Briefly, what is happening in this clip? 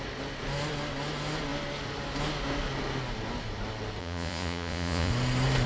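Nissan Micra rally car's engine pulling hard on a gravel stage.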